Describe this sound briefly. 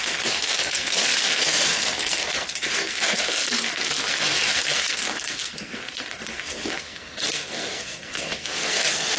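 Woven polypropylene sacks rustling and crinkling as they are handled and set down, in irregular bursts of varying loudness.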